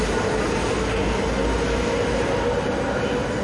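E5 series shinkansen moving along the platform: a steady rumble with a whine that rises slightly.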